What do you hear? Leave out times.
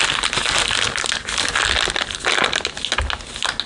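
Clear plastic piping bag crinkling and crackling as a gloved hand squeezes and folds it around thick financier batter.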